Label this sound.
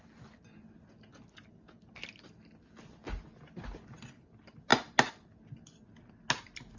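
cutlery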